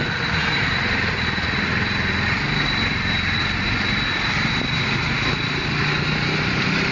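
Bajaj Pulsar NS motorcycle engine running steadily while riding at low speed, with a thin, high, steady whine over the engine hum.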